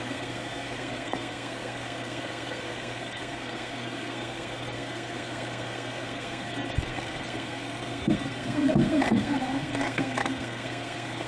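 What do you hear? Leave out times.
Steady background hiss with a low hum.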